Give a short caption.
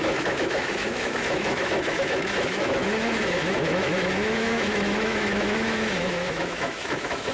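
Blendtec blender running its smoothie cycle on three rubber hockey pucks. A loud motor runs with constant clattering and grinding as the pucks are smashed and shredded.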